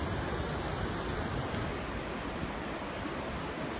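Steady rush of floodwater: a loud, even wash of noise with no pitch or distinct strokes.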